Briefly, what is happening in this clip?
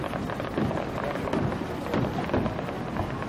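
Fireworks display: a continuous barrage of booms and crackling with no break.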